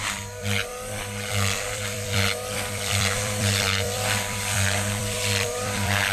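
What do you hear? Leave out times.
Electric Compass Warp 360 RC helicopter with a Scorpion motor, flying: a steady motor-and-rotor whine that wavers slightly in pitch. The blade noise swells and fades repeatedly as the helicopter manoeuvres.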